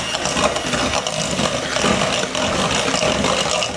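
Electric hand mixer running steadily, its beaters whisking eggs and sugar in a stainless steel bowl.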